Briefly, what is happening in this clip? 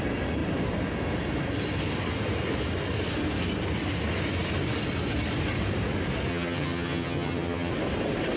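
Freight cars of a mixed freight train rolling past close by.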